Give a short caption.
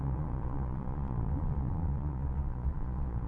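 Steady low rumble of a car driving through city streets: tyre and road noise with engine hum, with no sudden events.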